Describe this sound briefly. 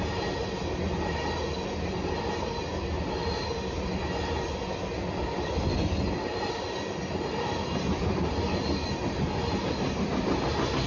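Freight train of oil tank cars rolling past, their steel wheels clattering steadily over the rail joints.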